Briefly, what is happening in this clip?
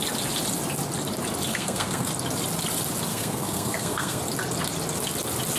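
Food deep-frying in a steel wok of hot oil: steady sizzling and bubbling, with short clinks of a metal skimmer against the wok.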